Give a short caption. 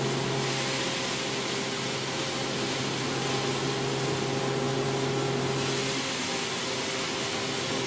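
Hammer mill crusher running steadily while crushing palm kernel shells: a constant motor and fan hum with a loud rushing hiss of material blown through its pipe and cyclone.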